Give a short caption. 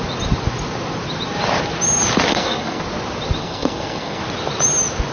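Juvenile Eurasian pygmy owl giving high, thin begging calls to its parents: short whistled notes that rise and fall in pitch, singly or in quick pairs, repeated at irregular intervals over a steady faint hiss.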